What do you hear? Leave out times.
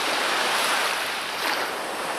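Black Sea surf.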